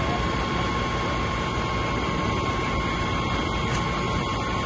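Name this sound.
fire engine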